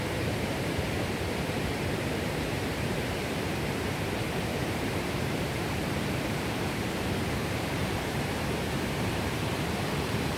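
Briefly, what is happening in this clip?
River water rushing over rocks and small rapids, a steady, unbroken noise.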